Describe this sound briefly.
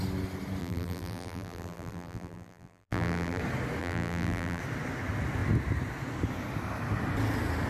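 Road traffic on a busy avenue: car engines humming and tyre noise swelling as vehicles pass.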